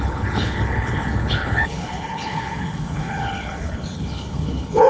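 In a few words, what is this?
animal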